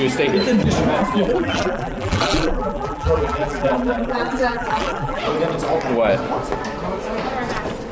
Appleton, WI, USA - After Orchestra
The sounds of the Conservatory basement after Orchestra rehearsal. Listen for the sounds of cases shutting (especially near the recorder), and notice how it gradually gets louder over time as more people descend from the Chapel to the basement.
12 November 2015